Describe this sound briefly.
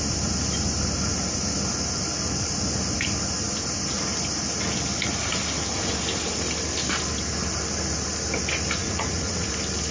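Steady high-pitched hiss of an insect chorus, with a few faint light clicks scattered through it.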